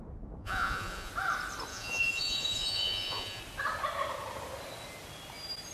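A wild turkey gobbler gobbling repeatedly, the first gobbles about half a second in and another about three and a half seconds in, with songbirds singing high between them.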